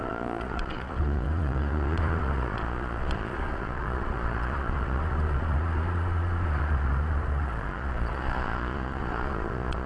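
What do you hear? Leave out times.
Car driving, heard from inside the cabin: steady low engine and tyre rumble with road noise, the engine note shifting in pitch with speed, and a few faint ticks now and then.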